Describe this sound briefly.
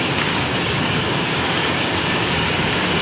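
Heavy rain falling in a steady, even hiss.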